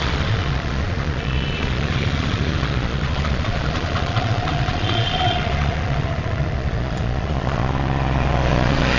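Yamaha FZ25's single-cylinder four-stroke engine running steadily at low speed in slow traffic, with the bike pulling up and stopping near the end.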